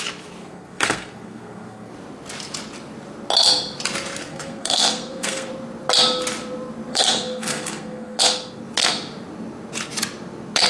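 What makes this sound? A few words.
chocolate pieces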